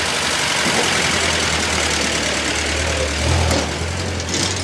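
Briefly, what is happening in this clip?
A few short knocks.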